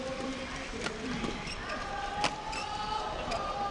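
Badminton rackets striking the shuttlecock in a fast doubles rally: several sharp hits about a second apart, the loudest about two and a half seconds in. Shoes squeak on the court in drawn-out high squeals through the second half.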